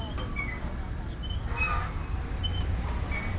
Shalun Rd., Tamsui Dist., New Taipei City - Swing
Traffic Sound, Children Playground, Sitting next to the park, Swing
Tamsui District, New Taipei City, Taiwan